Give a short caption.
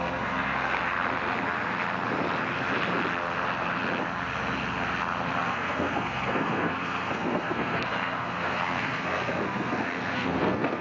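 Propeller engine of an IAR 46S light aircraft in flight overhead, a steady drone that swells and fades a little as it passes.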